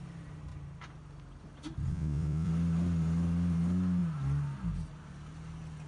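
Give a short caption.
Toyota Celica engine running as the car creeps closer.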